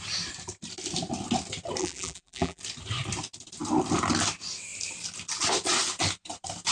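Wrapping paper being torn and crinkled by hand as a present is unwrapped, in irregular rustling bursts with short pauses, and a couple of brief voiced sounds partway through.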